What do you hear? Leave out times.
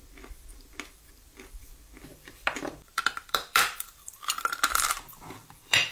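Close-up crunching and chewing of hard, dry edible clay, with irregular crackles as the chunks break between the teeth; the crunching comes in bouts.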